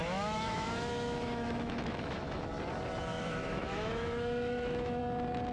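Piaggio Zip racing scooter engine revving up to a high, steady pitch and holding it. It eases off about one and a half seconds in, climbs again about three and a half seconds in, and holds until shortly before the end.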